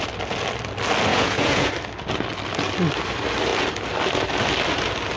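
Clear plastic packaging crinkling and crackling irregularly as plastic-wrapped saree packets are handled.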